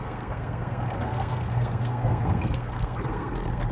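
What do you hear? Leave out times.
Water trickling and lapping in an ice plunge tub, over a steady low hum.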